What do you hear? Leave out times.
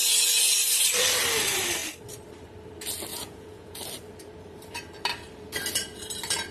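Angle grinder grinding stainless steel pipe, a loud high-pitched grinding whose pitch dips and recovers again and again as the disc is pressed into the metal. It stops and starts several times.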